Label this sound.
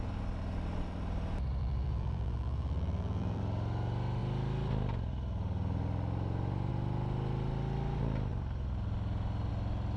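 motorcycle engine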